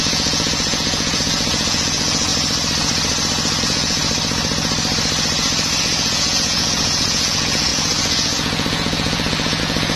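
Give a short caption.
Homemade sawmill circular saw running with a steady hum while it rips a teak beam.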